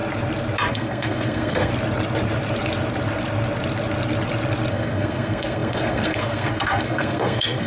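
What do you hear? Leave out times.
Coconut-milk seafood stew simmering in a pan on a tabletop cooker, a steady sizzle.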